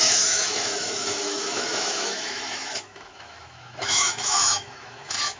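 Abrasive chop saw with a cut-off disc grinding through steel square tubing, a loud harsh hiss that stops sharply about three seconds in. About a second later the disc bites into the next tube in two short bursts, then two brief touches near the end.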